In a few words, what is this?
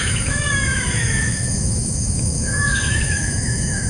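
bird calls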